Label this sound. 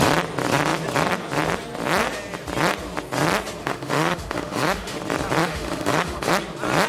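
car engine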